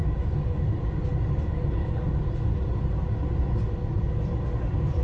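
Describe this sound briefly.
Dubai Metro train running, heard from inside the carriage: a steady low rumble from the wheels and running gear, with a faint steady hum on top.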